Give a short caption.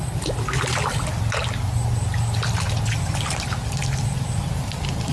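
Water sloshing and trickling, with scattered light clicks and taps.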